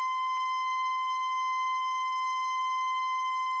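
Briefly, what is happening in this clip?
Television line-up test tone broadcast with the TRT 3 test card: a single unbroken steady beep held at one pitch and level.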